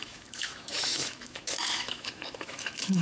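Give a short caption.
Two people slurping and chewing saucy black bean noodles, with wet mouth smacks and many short, light clicks.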